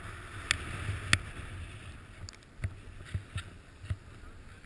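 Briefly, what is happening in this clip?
Steady hiss and scrape of a ride sliding down groomed snow, with low wind rumble on the microphone and occasional sharp clicks.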